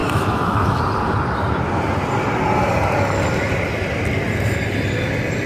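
City street traffic: cars driving by slowly, heard as a steady low rumble of engines and tyres.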